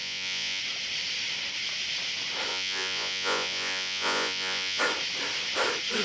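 A steady hiss, joined about two and a half seconds in by a string of soft rustling sounds and, near the end, a short low grunt.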